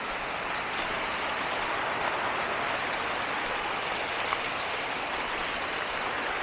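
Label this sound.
stream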